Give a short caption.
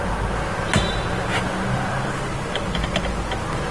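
Plastic clicks from a suction-cup car phone mount being adjusted: a small click.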